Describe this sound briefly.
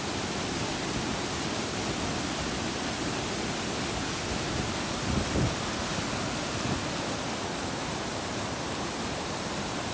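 Snowmelt mountain stream rushing and splashing over boulders: a loud, steady whitewater rush.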